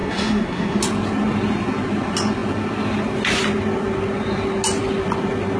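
A long metal bar spoon clinking lightly against a glass jug and glasses about five times, at irregular intervals and loudest near three and a half seconds in, as slushy blended-ice cocktail mix is scooped and spooned. A steady low hum runs underneath.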